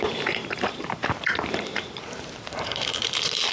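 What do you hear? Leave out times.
Crispy fried chicken being bitten and chewed close to the microphone.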